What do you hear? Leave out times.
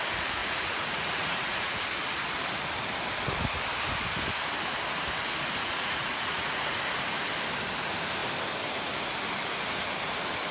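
High-velocity pet dryer blowing a steady rush of air into a dog's thick white coat, parting the fur down to the skin to blow out the undercoat. A thin high whine sits over the air noise.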